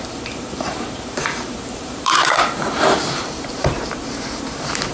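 Glass mason jars being handled on a counter while their lids are screwed on: a quick cluster of clinks and scrapes a little over two seconds in, then a single sharp click near four seconds, with a few faint ticks between.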